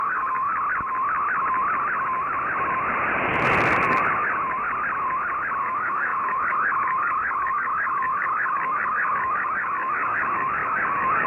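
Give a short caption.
Shortwave MFSK picture transmission heard through a communications receiver: a single tone just above 1 kHz warbling up and down in a fast, steady repeating pattern as each image line is sent, over constant band hiss. Three short swells of hiss and static come through.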